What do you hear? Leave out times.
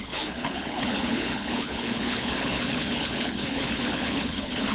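Handheld power drum auger (drain snake) running, its cable spinning in a kitchen sink drain line clogged with grease.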